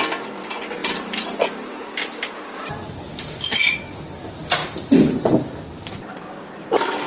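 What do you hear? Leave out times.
Scattered metallic clinks and knocks as a stainless steel stove frame and its gas valve fittings are handled and tightened with hand tools.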